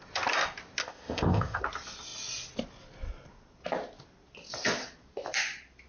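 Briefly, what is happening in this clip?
Footsteps on a hard floor and the clicks and knocks of a door and its latch being handled.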